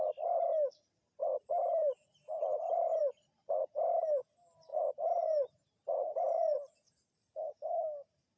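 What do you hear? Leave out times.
Spotted dove cooing.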